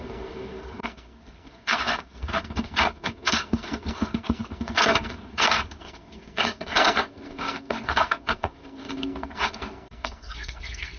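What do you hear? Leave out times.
A run of sharp clicks and knocks as small metal bicycle-lamp parts are handled and set into a plastic tub.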